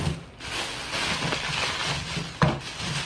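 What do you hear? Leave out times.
Thin plastic shopping bag rustling and crinkling as it is handled and opened, in uneven bursts.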